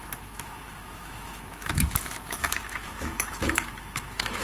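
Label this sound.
clicks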